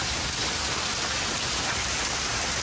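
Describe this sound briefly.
Heavy summer cloudburst: a steady hiss of downpour pelting a paved courtyard.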